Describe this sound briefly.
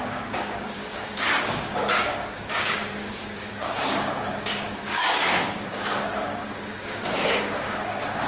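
Plastering tools scraping wet cement mortar as a wall is rendered by hand.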